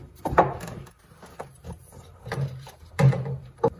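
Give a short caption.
Polaris snowmobile chain-case drive chain being fitted over its sprockets by hand.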